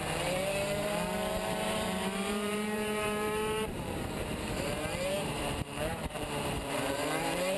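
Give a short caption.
Kymco Super 9 70 cc two-stroke racing scooter engine at full throttle. It holds a steady high-pitched note, and several times the revs drop suddenly as the rider backs off for a corner.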